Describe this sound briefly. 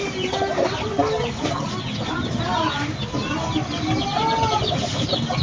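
Chickens clucking quietly, short scattered calls.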